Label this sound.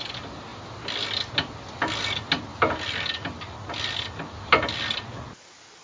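ratchet wrench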